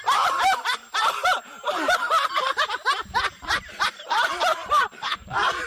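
People laughing hard and uncontrollably in quick repeated bursts of high-pitched laughter.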